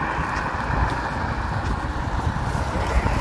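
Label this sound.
wind noise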